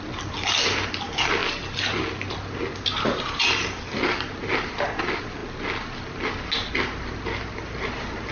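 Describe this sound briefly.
Close-up chewing of a turkey sub and potato chips: irregular crisp crunches and mouth sounds.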